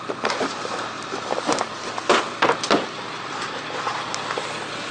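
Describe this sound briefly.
Handling noise from a handheld camera being fumbled and carried, with footsteps: irregular clicks and knocks.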